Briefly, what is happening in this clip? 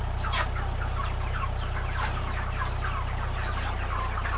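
A flock of meat chickens peeping and clucking.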